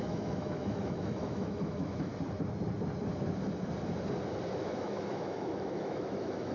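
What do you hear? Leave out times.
Freight train of loaded container flat wagons rolling past at speed, a steady rumble and rattle of wheels on the rails.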